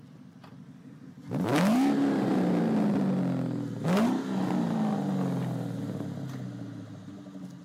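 Ford Mustang V8 idling low, then revved hard about one and a half seconds in, blipped once more a couple of seconds later, with the revs falling slowly back to idle.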